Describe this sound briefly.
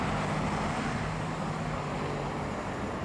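Road traffic passing.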